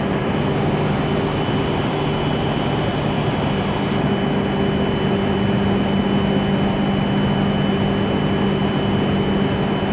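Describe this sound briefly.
E7 series Shinkansen train standing at the platform, its onboard equipment giving a steady hum of several held tones over an even rush of noise.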